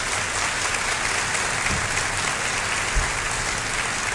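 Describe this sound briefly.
Audience applauding steadily, a dense even clatter of many hands clapping.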